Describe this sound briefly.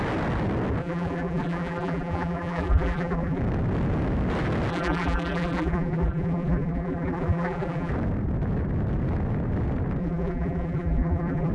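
Loud, steady rush of wind buffeting the microphone of an onboard camera on an RC glider in flight. The hiss swells brighter several times.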